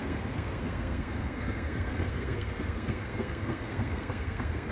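A freight train's covered hopper wagons rolling past close by, their wheels running on the rails in a steady rumble.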